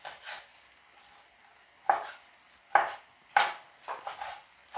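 Kitchen knife cutting through fried tofu and knocking on a plastic cutting board: soft taps at first, then three sharper knocks under a second apart, then more soft taps near the end.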